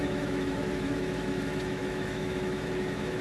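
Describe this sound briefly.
Tractor engine running steadily while it drives a rotary tiller through greenhouse soil.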